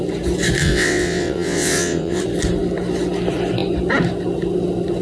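A kitchen knife working into a whole raw apple: a few faint scraping crunches, over a steady low hum.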